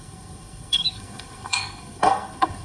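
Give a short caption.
Clinks and knocks of kitchenware being handled and set down on a countertop, about eight in all.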